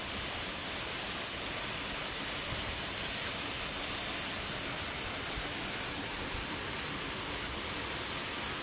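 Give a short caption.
Cicadas singing in a loud, continuous, high-pitched chorus.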